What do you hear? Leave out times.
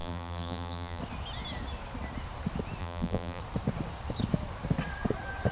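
Pony's hooves thudding on grass at a canter: a steady run of dull hoofbeats.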